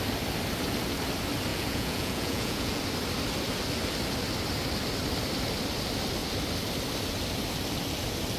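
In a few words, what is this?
rushing water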